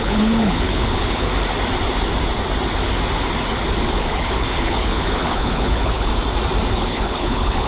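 Steady rushing of whitewater from a small cascade pouring into a river pool.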